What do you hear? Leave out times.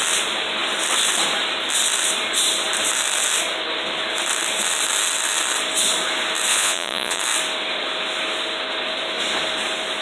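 Electric arc welding on steel plate, the arc sizzling and crackling steadily.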